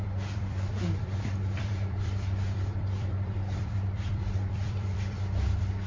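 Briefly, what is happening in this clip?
Baby monkey sucking milk from a feeding bottle: faint irregular clicks over a steady low hum.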